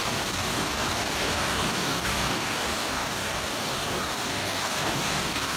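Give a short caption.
Black Sea surf.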